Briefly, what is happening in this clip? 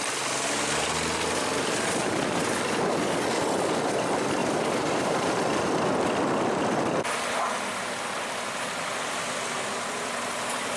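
Vehicle engines and road noise.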